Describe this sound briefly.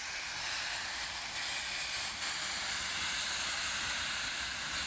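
Steam locomotive venting steam.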